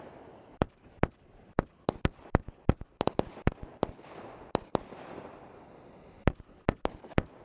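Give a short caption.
A 49-shot 500 gram consumer fireworks cake firing.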